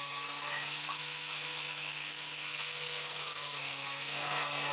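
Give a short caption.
A power tool running steadily: its motor hums at a constant pitch under a loud, even hiss as it works material.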